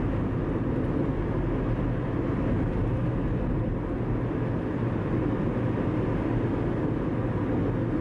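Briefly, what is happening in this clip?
Steady low rumble of tyre and engine noise inside a car's cabin while cruising on a highway.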